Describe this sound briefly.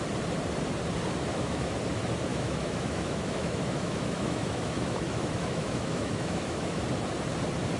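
Small woodland waterfall pouring into a pool: a steady, unbroken rush of falling water.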